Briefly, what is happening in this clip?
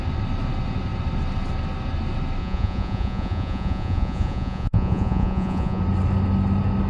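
Steady low drone of a ferry's engines and machinery.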